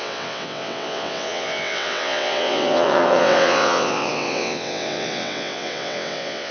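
A motor passing by, growing louder to a peak about halfway through and then fading, its pitch gliding down as it goes past.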